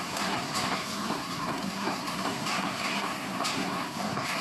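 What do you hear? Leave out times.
Z94-5C wire nail making machine running, a fast, steady clatter of its repeated cutting and heading strokes.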